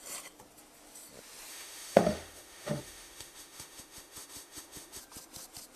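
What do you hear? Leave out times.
Wooden spoon stirring a sticky flour-and-water dough in a glass bowl, with irregular clicks and knocks of the spoon against the glass and the squelch of the dough. A couple of louder knocks follow.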